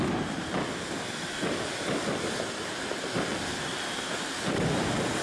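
Ground fountain firework spraying sparks with a steady, loud hiss, over uneven low rumbling surges.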